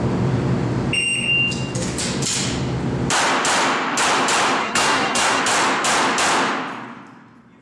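A shot timer gives one steady beep about a second in. Then comes a rapid string of 9mm pistol shots from a CZ75 SP-01 Shadow, about three a second at their fastest and ringing in the enclosed range, ending about six and a half seconds in. A steady low hum runs under the start and stops when the loud shots begin.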